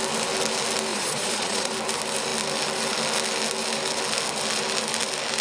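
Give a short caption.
MIG welding arc crackling steadily, over the steady hum of a DIY fume extractor fan pulling air and fumes into a flexible aluminium duct.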